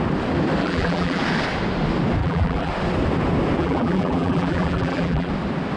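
Wind buffeting the microphone over the steady wash of sea surf, with the surf swelling a little about one and a half seconds in and again about four and a half seconds in.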